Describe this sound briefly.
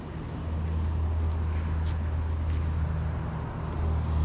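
Road traffic.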